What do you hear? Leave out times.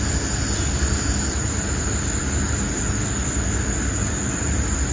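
Steady high-pitched chorus of insects, over a low steady rumble.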